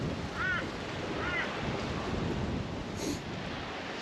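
Wind buffeting the microphone over the wash of waves on the shore, with a few short high chirps about half a second in and again about a second later.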